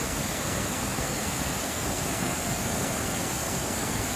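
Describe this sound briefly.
Steady rushing of the large, tiered Tirathgarh waterfall, heard from close by as an even, unbroken wash of water noise.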